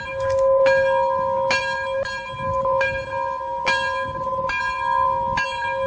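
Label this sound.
bell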